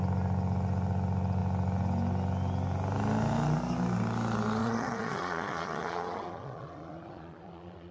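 Diesel drag-racing truck engine running loud, its pitch rising about two and a half seconds in as it pulls away, then fading over the last few seconds.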